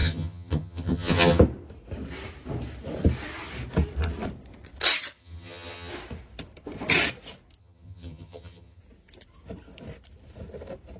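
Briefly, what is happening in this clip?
Flat cardboard boxes being pulled from a shelf, handled and folded into shape.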